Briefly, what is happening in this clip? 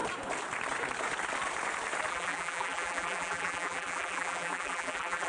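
Large theatre audience applauding steadily after a comedian's closing joke.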